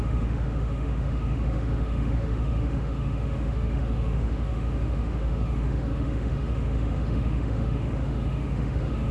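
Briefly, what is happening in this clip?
Tecnam P2002 light aircraft's Rotax 912 four-cylinder engine and propeller droning steadily, heard inside the cockpit on final approach.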